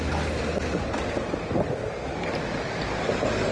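Outdoor skatepark ambience: a steady low rumbling noise with wind on the microphone, and a few faint knocks scattered through it.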